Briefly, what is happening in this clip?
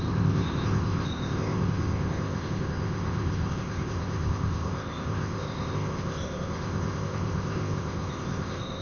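Keisei 3400-series electric train running as heard from the driver's cab as it pulls away from a station: a steady low motor and gear hum with rail and wheel noise, and an occasional click from the track.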